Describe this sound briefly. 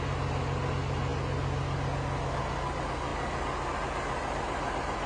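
Caterpillar C18 inline-six diesel engine running steadily at idle with an even low hum, on its test run after a rebuild.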